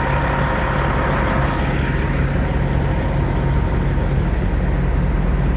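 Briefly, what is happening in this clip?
Diesel semi-truck engine idling: a steady, even low rumble.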